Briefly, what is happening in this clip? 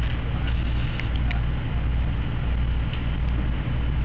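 Steady low rumble of a car engine running, heard from inside the cabin, with scattered light clicks over it.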